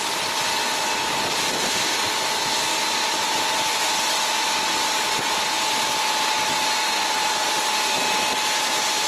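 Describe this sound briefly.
Jet aircraft engines running steadily: a constant whine over a rushing hiss that neither rises nor falls.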